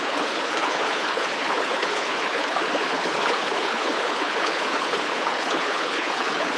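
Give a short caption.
Shallow stream running over stones and gravel: a steady, even rush of water with no deep rumble.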